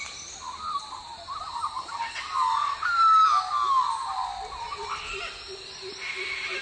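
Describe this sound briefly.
Forest ambience.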